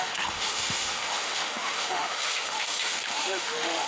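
Horse walking on dry dirt, its hooves giving irregular soft steps and clicks. A short wavering call sounds near the end.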